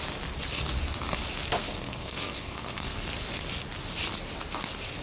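Circular knitting needles clicking softly and irregularly, with wool yarn rustling, as stitches are worked off one needle onto the other.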